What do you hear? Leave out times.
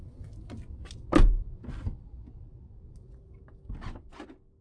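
Tesla Model S rear door handle and latch clicking as the handle is pulled.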